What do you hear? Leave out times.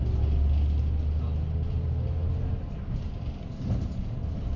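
Hyundai GreenCity city bus's C6GA CNG engine pulling the bus up to speed, heard from inside the cabin.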